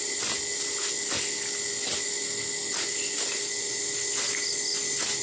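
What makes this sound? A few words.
weed cutting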